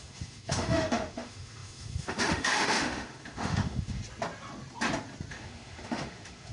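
A wooden door being pulled shut and fastened: a run of irregular knocks and rattles, loudest about two and a half seconds in.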